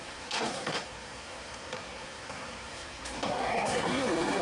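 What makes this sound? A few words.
miter saw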